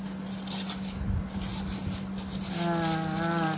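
A flying insect buzzing close by for about a second, starting about two and a half seconds in, its pitch wavering as it moves. A steady low hum sits underneath.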